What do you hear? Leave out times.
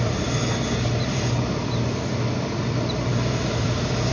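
Steady low machine hum from tailoring pressing equipment, with the soft sliding of a heavy steam iron being pushed over wool suit cloth.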